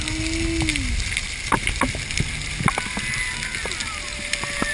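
Underwater sound through a camera's waterproof housing during a freediving descent: a low rumble of moving water, a few sharp clicks, and faint thin tones that slide in pitch, one falling near the start.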